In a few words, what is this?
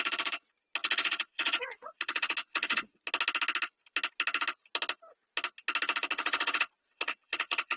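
mallet and chisel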